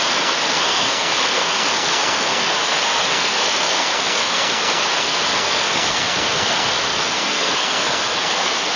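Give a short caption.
Waterfall pouring down a rock face into a plunge pool: a steady rush of falling water.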